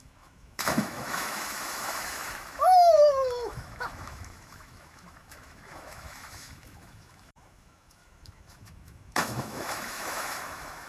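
Two splashes of someone jumping into a deep river pool, about half a second in and again near the end. A person's falling cry comes about two and a half seconds in.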